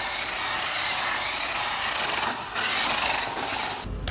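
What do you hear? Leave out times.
WPL D12 RC mini truck driving on concrete: the steady running noise of its small electric motor, drivetrain and tyres.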